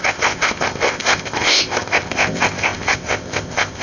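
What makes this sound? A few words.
airsoft magazine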